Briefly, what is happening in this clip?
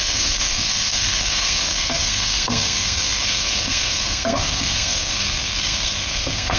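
Sliced smoked beef and garlic sizzling as they fry in hot oil in a wok.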